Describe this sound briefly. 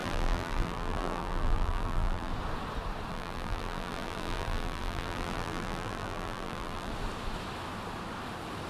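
Sea surf, a steady wash of waves, with wind on the microphone.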